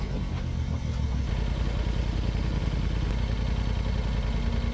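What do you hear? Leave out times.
Side-by-side UTV engine revving up and down.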